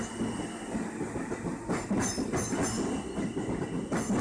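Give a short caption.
Alstom R160B subway train pulling out of the station close by.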